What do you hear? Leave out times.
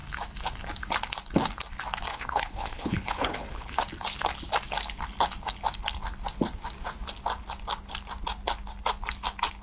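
A rabbit chewing fresh leafy greens close to the microphone.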